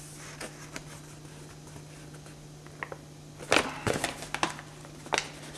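Paper rustling and crackling as a folded paper instruction leaflet is handled and moved, with a cluster of sharper crackles and taps about three and a half seconds in and another shortly before the end. A faint steady low hum sits underneath.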